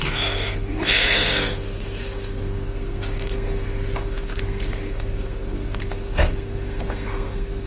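A person blowing out breath twice, short and hard, about half a second in, followed later by a single faint click, over a steady low electrical hum.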